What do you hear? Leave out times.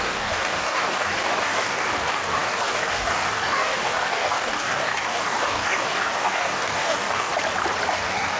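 Babbling mountain stream: steady rushing water with many small splashes and gurgles.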